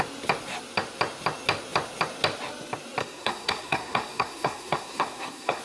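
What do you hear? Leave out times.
Kitchen knife slicing onions on a cutting board.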